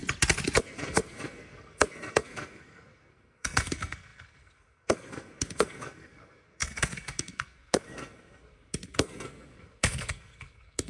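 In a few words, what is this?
fireworks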